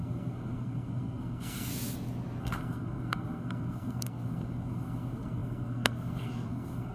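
Steady low background hum with a handful of sharp, separate taps of a stylus on a tablet screen as a line is drawn, and a short hiss about two seconds in.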